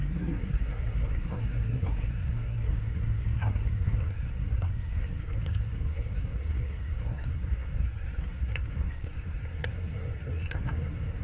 Segbroeklaan, Den Haag - hydrophone rec at a little dock, next to the bridge
Mic/Recorder: Aquarian H2A / Fostex FR-2LE